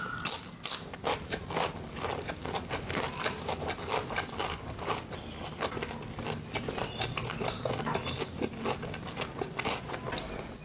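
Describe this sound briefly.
Close-up chewing of raw cucumber and vegetables, crisp crunches and wet mouth clicks coming rapidly and unevenly.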